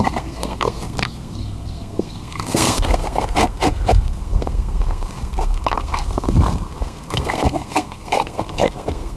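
Irregular sharp taps, knocks and crunches, spaced unevenly, some louder than others.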